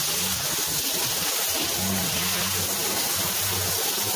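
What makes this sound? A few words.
lawn equipment engine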